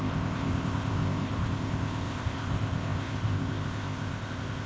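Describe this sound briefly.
Crawler combine harvester running steadily as it cuts and threshes rice, a close, loud engine drone.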